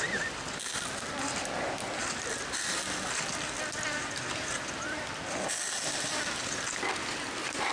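Raw, seasoned chicken wing pieces being handled and pushed onto a thin green stick skewer: short wet, crackly rustles several times, the longest about six seconds in.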